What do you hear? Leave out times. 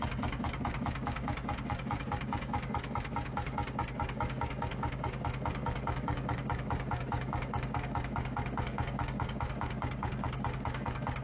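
Field Marshall Series 2 tractor's single-cylinder two-stroke diesel engine idling, a steady, even rhythm of beats with no change in speed.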